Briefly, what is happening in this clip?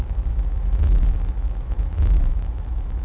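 Steady low rumble of a car driving along a highway, engine, tyre and wind noise heard from inside the car.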